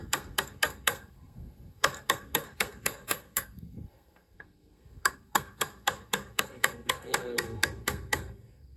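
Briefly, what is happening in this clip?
Hammer striking a steel rod used as a drift, driving the old wooden handle out of an axe head's eye.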